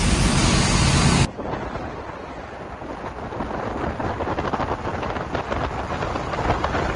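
Wind buffeting the phone's microphone in a moving car at an open sunroof, a loud rumble that cuts off abruptly about one and a half seconds in. Quieter, steady wind and road noise of the moving car follow.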